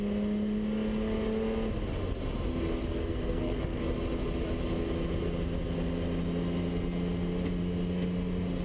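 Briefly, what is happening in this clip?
BMW 320/6's 2.0-litre straight-six rally engine heard from inside the cabin, driven hard.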